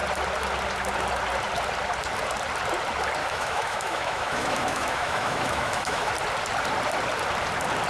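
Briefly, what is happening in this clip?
Shallow creek water trickling over sandstone and pebbles: a faint, steady water sound with a few small clicks.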